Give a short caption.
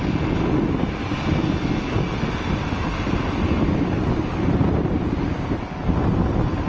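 Flylight PeaBee flexwing microlight trike's engine and propeller running steadily at reduced power after the climb, mixed with wind rushing over the microphone in flight.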